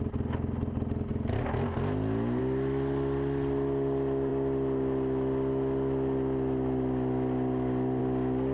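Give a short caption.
ATV (four-wheeler) engine running under load while riding up a snow-packed trail.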